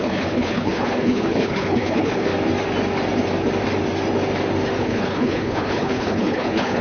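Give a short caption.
Solna 225 Plus sheet-fed offset printing press running: a loud, steady, rapid mechanical clatter over a constant hum.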